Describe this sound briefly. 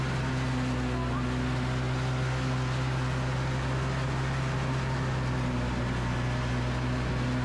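Engine of a homemade car running loud and steady at one pitch.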